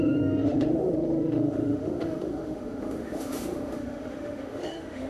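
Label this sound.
potter's wheel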